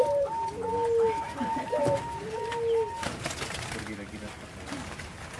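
Zebra doves (perkutut) cooing: a fast run of short, high notes over lower coos that rise and fall and repeat about every second and a half, stopping a little past halfway.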